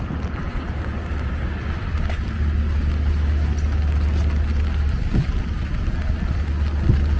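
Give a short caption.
City street ambience in light rain: a steady low rumble under a soft hiss of rain on wet pavement.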